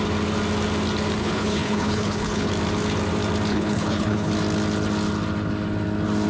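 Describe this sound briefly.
Wood chipper's engine running steadily at high speed while brush is fed through it by hand, the cutter chewing branches into chips.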